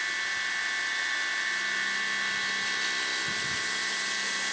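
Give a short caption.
Electric bench belt grinder running with a steady high whine over a motor hum. The knife's micarta-style handle is being sanded on the belt, with rougher hissing stretches each time it is pressed against the belt.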